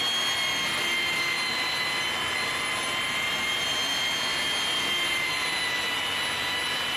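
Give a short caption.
Electric angle-grinder-type polisher with a felt pad running steadily on glass, a constant high whine as the pad buffs polishing compound across the pane.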